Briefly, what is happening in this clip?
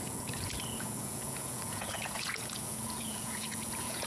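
A capybara moving in water, sloshing and splashing.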